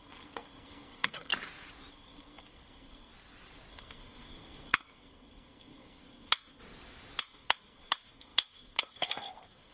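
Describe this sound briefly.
Hatchet blade chopping and shaving a square wooden stick: sharp separate cracks of the blade biting the wood and chips splitting off, at irregular intervals with several quick clusters. The stick is being rough-carved into cooking chopsticks.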